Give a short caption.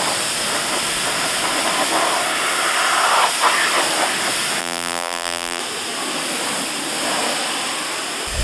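Pressure washer spraying water onto a car's painted panels: a steady hiss that swells and fades as the spray sweeps across the body.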